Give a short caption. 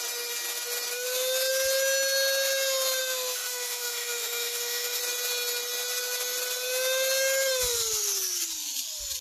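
Handheld rotary tool with a sanding drum running and grinding finger grooves into the brass and wood handle of a Buck 110 folding knife.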